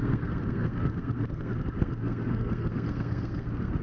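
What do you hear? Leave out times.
Honda CG 150 Fan's single-cylinder four-stroke engine running steadily at highway cruising speed, with constant wind rush over the microphone.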